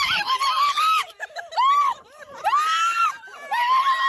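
High-pitched excited squeals and shrieks from people, several in a row, each rising and falling, mixed with laughter, as stingrays swim around their feet.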